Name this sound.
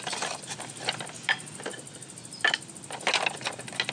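wooden boards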